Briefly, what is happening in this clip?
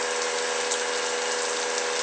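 Steady hiss of steam escaping from a wooden steam box used for bending planks, over a steady hum.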